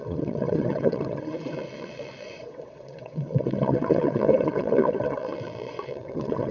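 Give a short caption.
Scuba regulator breathing heard underwater.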